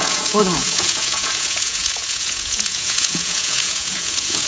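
Chopped red onions sizzling and crackling in hot oil in a wide iron pan, with a wooden spatula stirring them near the end.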